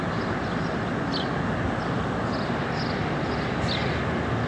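Steady low engine rumble of a small pickup-based dump truck running close by, with a few faint high chirps from birds.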